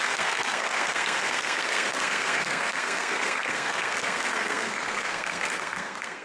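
Audience applauding, a dense clapping that holds steady and then thins out and dies away near the end.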